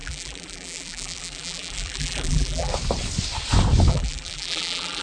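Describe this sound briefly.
Water spray from a handheld sprayer hissing steadily onto a horse's wet coat as it is rinsed.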